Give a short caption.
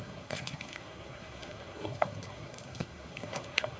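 Harbour water lapping and sloshing over a low rumble, with scattered sharp drip-like plops.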